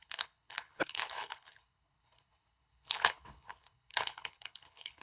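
Foil Pokémon booster pack wrapper crinkling and tearing as it is opened by hand, in several short bursts with a brief pause about two seconds in.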